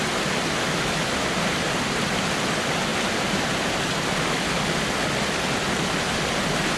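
Steady, even rushing of a large waterfall, the 83-metre Montmorency Falls pouring down its cliff.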